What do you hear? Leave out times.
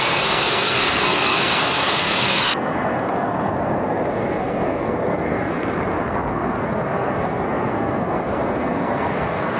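F-22 Raptor jet engines running: a steady jet whine with high, even tones.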